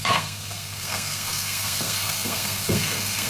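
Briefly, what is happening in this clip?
Curd being stirred into hot masala in ghee in a steel kadai with a metal spatula.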